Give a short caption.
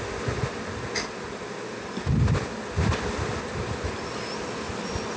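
Potato chunks dropped into an aluminium pressure cooker onto raw beef pieces.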